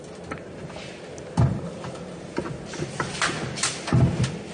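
Scattered metal clicks and dull knocks from an NV241 transfer case as its aluminum halves are pulled apart and the parts inside shift and bump. It is quiet at first, with one dull knock about one and a half seconds in, then a cluster of clicks and knocks near the end.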